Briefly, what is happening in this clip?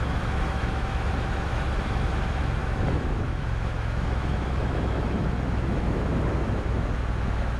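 Triumph Speed Twin's parallel-twin engine running while riding, with steady wind and road noise. The engine note shifts in pitch a couple of times.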